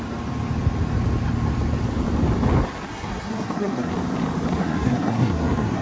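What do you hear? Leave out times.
Engine of a Bangkok canal water-taxi boat running steadily under way: a low drone over a rushing noise.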